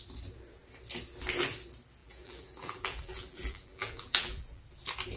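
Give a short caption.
Gloved hands pressing down and smoothing an adhesive occlusive dressing and handling its backing and wrapper: soft, irregular rustles, crinkles and light taps.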